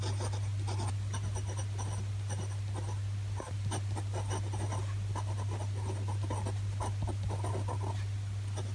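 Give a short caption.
Glass pen with a spiral-grooved glass nib scratching on paper in many short strokes as cursive words are written by hand, over a steady low hum.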